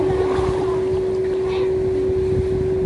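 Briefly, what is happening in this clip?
A steady droning hum held at one unchanging pitch, over a low rumble of wind buffeting the microphone.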